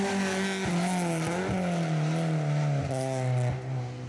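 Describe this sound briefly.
Race-prepared Honda Integra's four-cylinder engine at full throttle on a hillclimb run. The engine revs up hard and drops back with each gear change, again and again.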